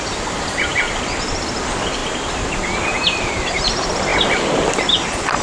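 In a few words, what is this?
river rapids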